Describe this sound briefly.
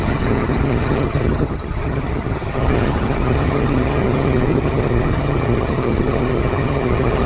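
Scania R truck's diesel engine running steadily to drive the hydraulics of its truck-mounted loader crane while the boom is moved, a constant drone with a held mid-pitched hum.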